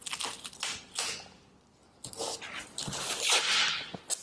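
Masking tape peeling off the roll in a series of short crackling pulls as it is laid along an aluminium boat hull, with a longer pull about three and a half seconds in.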